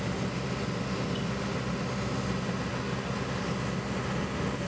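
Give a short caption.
Kobelco SK200 excavator's diesel engine running steadily under working load.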